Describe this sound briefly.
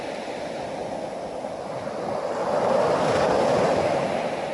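Small waves breaking on a sandy beach and washing up the shore.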